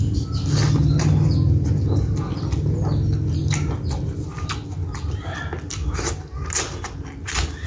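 Close-up eating sounds: chewing a mouthful of rice, then from about six seconds in, sharp wet smacks and slurps as noodles are sucked in. A steady low hum runs underneath.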